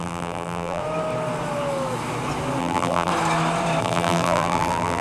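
Stock cars racing round a speedway oval, engines running hard and getting louder, with long drawn-out tyre squeals about a second in and again from about three seconds.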